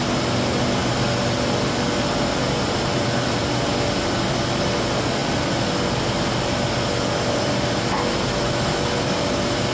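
Steady hum and hiss of air-conditioning and ventilation heard inside a metro train car standing at a platform with its doors open, with a few steady tones under it. A faint short tick about seven and a half seconds in.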